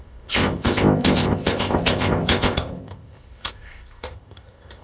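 Piston removal tool being worked in the small piston bore of a Yamaha blue spot brake caliper to pull the piston out: a quick run of metallic clicks and rattles for about two and a half seconds, then a few single clicks.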